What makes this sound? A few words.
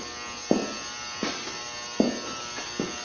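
footsteps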